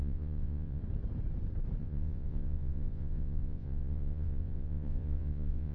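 Steady wind rush buffeting the microphone of a Kawasaki Vulcan cruiser motorcycle riding at road speed, mixed with the motorcycle's low running noise.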